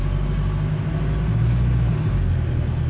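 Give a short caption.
Wright StreetDeck double-decker bus heard from the upper deck on the move.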